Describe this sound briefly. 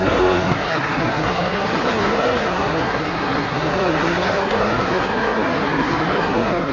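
Model airplane's motor and propeller running in flight, heard from a camera mounted on the plane, with a loud steady rush of wind and prop wash over the microphone. A low propeller hum comes and goes with the throttle.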